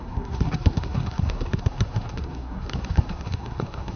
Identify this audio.
Sound effects > Animals
A cricket scurrying.